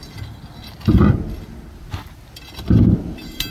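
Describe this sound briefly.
Metal tools knocking and clinking.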